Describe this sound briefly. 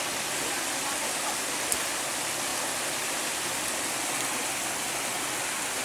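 Water rushing steadily out through a concrete sluice gate into a pool, a constant even rush.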